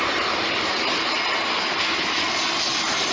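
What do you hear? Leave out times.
Airbus A320-232 jet engines (IAE V2500) on landing approach.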